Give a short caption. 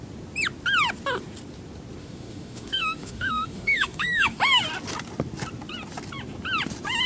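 A young puppy whimpering and whining in short, high-pitched cries that waver in pitch. The cries come in clusters of a few at a time with brief pauses between them.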